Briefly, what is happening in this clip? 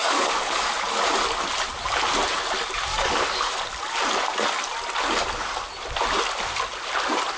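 Swimming strokes splashing in open reservoir water.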